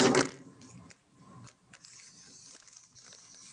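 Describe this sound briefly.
Felt-tip marker writing on a paper coffee filter: faint scratchy strokes.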